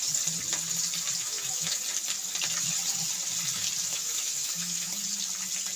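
Rohu fish pieces frying in hot oil in an iron kadai: a steady sizzle with scattered crackles.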